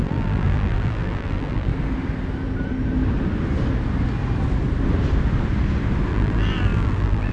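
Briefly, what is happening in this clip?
Stray cats meowing now and then.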